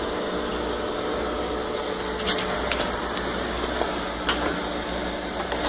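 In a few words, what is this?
hum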